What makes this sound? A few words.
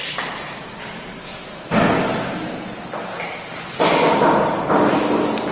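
thump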